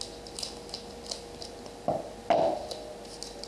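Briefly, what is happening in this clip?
Hockey card pack wrapper being crinkled and torn open by hand, a run of light crackles.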